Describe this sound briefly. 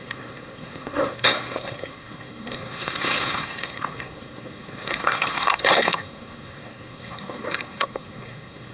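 Hands splashing and sloshing in shallow muddy water, digging into an eel burrow.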